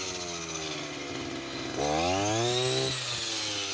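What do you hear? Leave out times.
Petrol brush cutter cutting green maize fodder.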